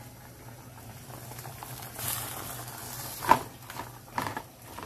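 A pot of vegetables boiling, a hissing bubble that swells about two seconds in as leafy greens go in, over a low steady hum. A sharp knock comes about three and a half seconds in, followed by a few softer knocks.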